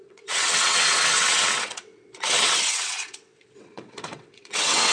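Cordless electric ratchet running in three bursts, each about a second long, with short pauses between them, tightening nuts down onto wiring terminal studs.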